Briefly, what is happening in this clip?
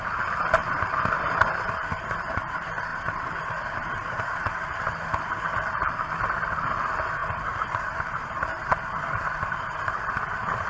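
Märklin H0 model train running along the layout track, heard from a camera riding on the train: a steady mechanical running noise with a few sharp clicks.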